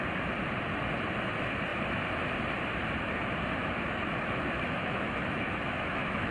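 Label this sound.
river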